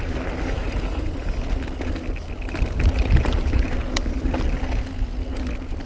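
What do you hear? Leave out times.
Mountain bike riding down a rocky dirt downhill trail, heard from a handlebar-mounted camera: tyres rumbling over dirt and rock, with frequent sharp knocks and rattles from the bike hitting rocks and roots, and a heavy wind rumble on the microphone.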